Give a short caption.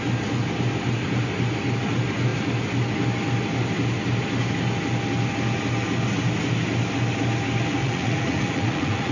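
CC203 diesel-electric locomotive idling close by.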